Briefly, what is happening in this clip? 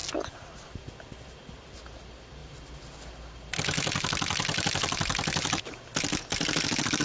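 A felting needle stabbing rapidly into black wool on a burlap-covered felting pad, each stroke a crisp tick, as the loose wool is felted into a thin flat square.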